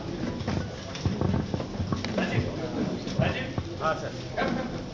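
Handling noise from a handheld wireless microphone: scattered light knocks and clicks, about one a second, over faint voices in the room.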